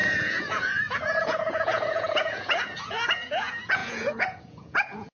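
A dog barking and yelping in alarm, with longer whining cries in between, until it breaks off about four and a half seconds in.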